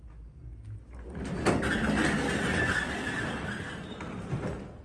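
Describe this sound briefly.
The roll-up rear cargo door of a U-Haul box truck being pulled down.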